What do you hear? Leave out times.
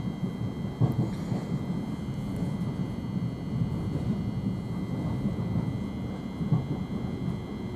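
Inside a moving Thameslink Class 700 electric train: steady low rumble of the wheels on the track.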